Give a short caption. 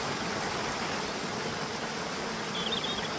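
Waterfall water rushing in a steady, even roar.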